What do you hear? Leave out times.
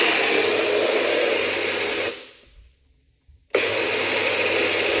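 Personal bullet-style blender running on pomegranate seeds in water, pulsed in three runs.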